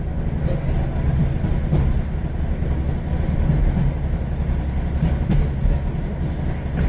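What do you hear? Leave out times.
Cabin sound of a Class 156 diesel multiple unit on the move: a steady low rumble from the engine and wheels on the track, with scattered sharp clicks of the wheels over rail joints.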